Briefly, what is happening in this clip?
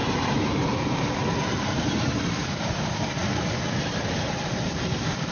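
Hand-held gas torch burning with a steady rushing noise while it lights a bonfire of dry olive branches.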